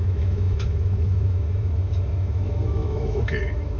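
A steady low rumble with no words over it, and a faint, brief voice near the end.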